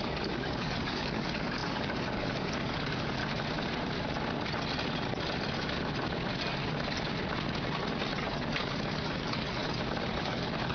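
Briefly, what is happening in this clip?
Off-road buggy driving over a rough desert trail: its engine runs without a break under a loud, steady wash of wind and trail noise on the onboard microphone.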